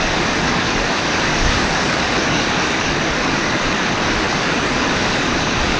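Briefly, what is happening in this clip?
Steady rushing of the Brooks River's flowing water, an even hiss throughout.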